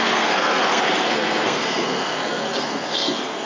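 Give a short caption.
Steady outdoor insect chorus: a continuous high-pitched insect whine over a dense hiss.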